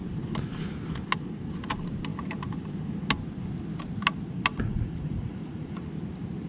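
Small screwdriver clicking against the terminal screws and plastic case of a solar charge controller as its wires are fastened: a scatter of sharp clicks and ticks, the loudest few between about two and a half and four and a half seconds in, over a steady low rumble.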